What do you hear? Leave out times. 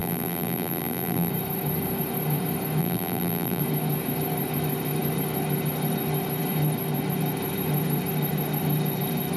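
Metal lathe turning down a Model T driveshaft: a steady running hum from the spindle and gearing.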